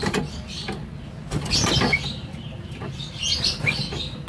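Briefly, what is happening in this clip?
Yellow-vented bulbul giving short, high chirps again and again, some in quick runs, with a couple of sharp clicks between them.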